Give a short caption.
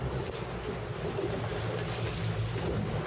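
An inflatable boat's engine idles steadily under wind buffeting the microphone and sea washing against the hull.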